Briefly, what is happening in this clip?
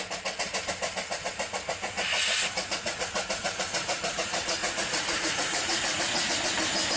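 Narrow-gauge steam tank locomotive No. 762 working hard up a 1 in 50 gradient.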